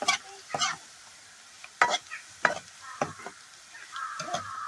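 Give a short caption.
Metal ladle scraping and knocking around a metal kadai, about a dozen irregular strokes, as sliced onions are stirred in hot oil, with the oil sizzling underneath. The onions are frying toward golden brown.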